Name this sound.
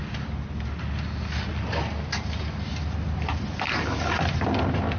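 sailboat mast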